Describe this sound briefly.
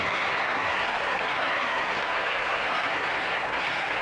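A large theatre audience applauding steadily, with scattered cheering voices in the clapping.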